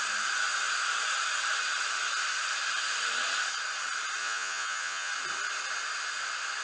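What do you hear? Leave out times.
Steady hiss of a dental rotary handpiece and suction while a bur shapes a Fuji II glass-ionomer filling at the gumline.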